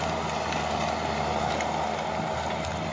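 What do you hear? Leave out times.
John Deere 6920 tractor's six-cylinder diesel engine working under load as it pulls a stubble cultivator through the field, fading steadily as the tractor moves away. The implement's tines and rear roller add a mechanical rattle.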